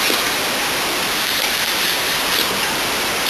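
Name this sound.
device case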